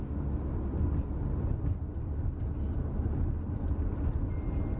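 Steady low road and engine rumble heard inside a car's cabin while driving.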